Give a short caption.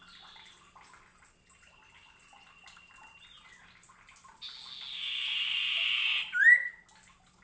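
A caged common iora (sirtu, cipoh) singing: three phrases of three quick down-slurred whistles, with single level whistled notes held between them.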